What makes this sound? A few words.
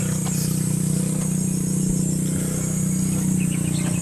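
insects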